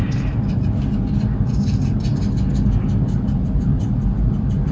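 Soft dry brush rubbed lightly back and forth over a plastic scale model's painted surface, blending in dried oil paint: a faint scratchy brushing over a low steady hum.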